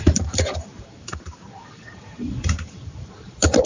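Computer keyboard keys clicking as text is typed, in a few short scattered groups of keystrokes, the loudest group near the end.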